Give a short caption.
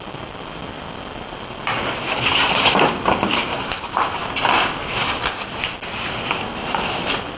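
A sheet of white paper being folded by hand into a paper plane, rustling and crackling as it is creased and smoothed flat on a tabletop.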